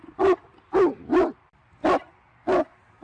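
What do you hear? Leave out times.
Anatolian shepherd barking.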